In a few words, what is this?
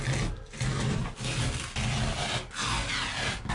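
fabric tearing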